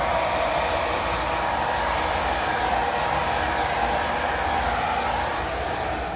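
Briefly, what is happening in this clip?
Hair dryer blowing air across wet acrylic paint on a canvas.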